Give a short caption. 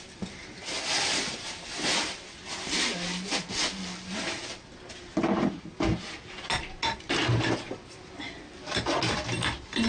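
Hard objects clinking and knocking as they are handled, on and off.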